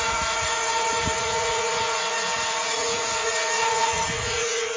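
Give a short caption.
Compact trim router running at a steady whine as it bevels the edge of a foam core panel.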